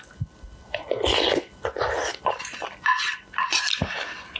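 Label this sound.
eating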